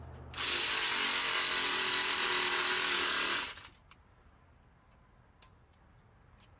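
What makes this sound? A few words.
pumpkin carving saw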